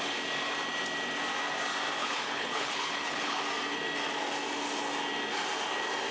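Workshop grinding machine with a dust-extraction hose running steadily: an even rushing noise with a steady low hum and a high whine.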